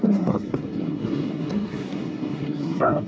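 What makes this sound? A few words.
wind noise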